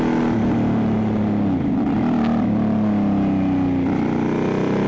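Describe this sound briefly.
Motorcycle engine heard from onboard, its revs rising and falling again and again through the bends, with several quick drops in pitch as the throttle closes and gears change.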